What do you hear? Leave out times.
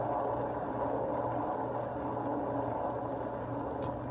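A canvas spinner turning a freshly poured acrylic canvas makes a steady whir that fades gradually as the spin slows down.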